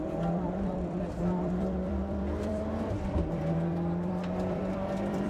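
Mitsubishi Lancer Evolution VIII's turbocharged four-cylinder engine heard from inside the cabin under hard acceleration: the revs climb, drop with an upshift about three seconds in, then climb again.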